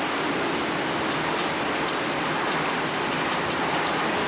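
Steady, loud rushing and rumbling noise on the deck of a ship under way, with no distinct events.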